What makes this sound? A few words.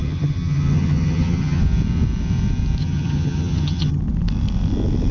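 model airplane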